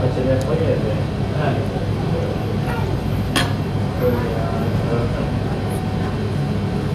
Falckensteinstraße, Berlin, Germany - fridges and customers
inside the shawama place on the corner. outside people hanging out in front of the Kaisers supermarket.